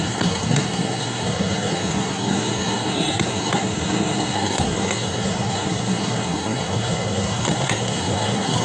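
A few sharp clicks and knocks, mostly in pairs about a third of a second apart, over a steady hiss, from a small plastic fan propeller and motor being handled right beside the microphone. A low hum grows slightly near the end.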